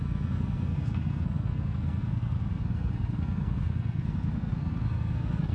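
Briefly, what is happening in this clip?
ATV engine idling, a steady low drone that holds its pitch.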